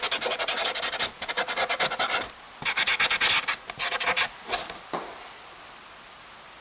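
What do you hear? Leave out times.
Charcoal stick scratching and rubbing on a paper sketchbook page in quick, rapid strokes.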